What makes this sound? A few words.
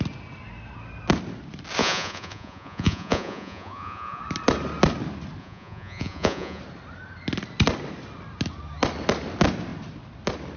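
fireworks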